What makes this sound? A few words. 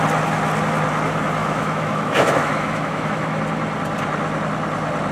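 tractor engine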